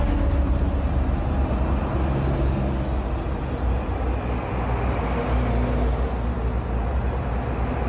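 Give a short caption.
A convoy of fire trucks driving past one after another, their heavy engines and tyres making a steady low rumble. Short horn toots sound now and then.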